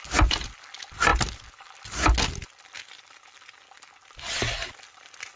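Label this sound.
knife chopping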